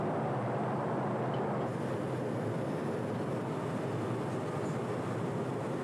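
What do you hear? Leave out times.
Steady engine and airflow noise inside the cabin of a business jet with rear-mounted turbofan engines, in cruise.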